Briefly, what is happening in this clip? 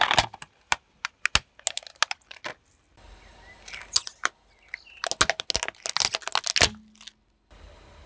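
Things being crushed under a car's tyre.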